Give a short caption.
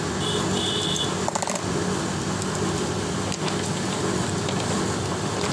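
Steady low background hum.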